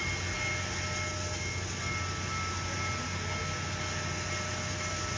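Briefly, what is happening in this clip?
Train sounds: a steady rumble and hiss, with faint thin high tones that come and go.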